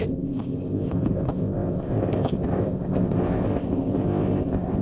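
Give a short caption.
Hoofbeats of a horse cantering on grass, heard close up from the rider's helmet camera over a steady low rumble.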